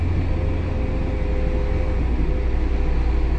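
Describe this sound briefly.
Scania K280 city bus driving, heard from inside the rear of the passenger cabin: a steady low engine drone with road rumble.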